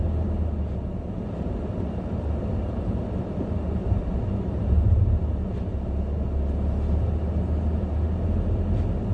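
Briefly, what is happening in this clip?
Steady low road and engine rumble inside a moving car's cabin, its tyres running on a snow-covered road.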